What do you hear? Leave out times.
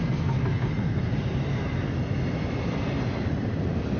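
Freight locomotive's air horn blowing two long blasts.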